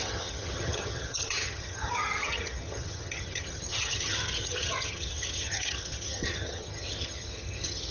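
Snap-setting pliers clicking sharply twice about a second in, followed by light rustling and handling of a stiff vinyl billboard tarp.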